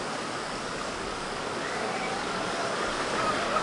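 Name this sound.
animal call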